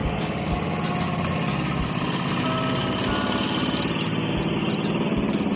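An engine running steadily at an even idle.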